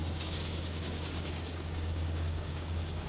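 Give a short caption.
Brush scrubbing oil paint onto canvas in quick, repeated strokes, over a steady low hum.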